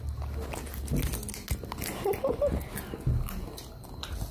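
Handling noise on a phone's microphone: scattered clicks, knocks and rubbing, the loudest about a second in.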